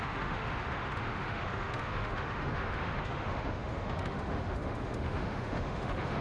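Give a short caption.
Wind rushing over the microphone mixed with the steady running of a 2014 Honda CBR500R's 471 cc parallel-twin engine at road speed.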